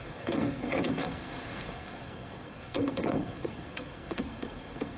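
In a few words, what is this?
hand tool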